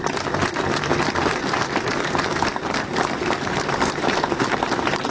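A large crowd applauding: many hands clapping in a dense, steady patter.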